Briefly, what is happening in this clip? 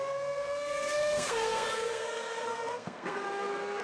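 Turismo Carretera race car engine running at high revs, its pitch climbing slowly.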